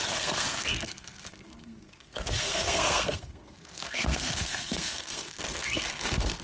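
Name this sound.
bubble wrap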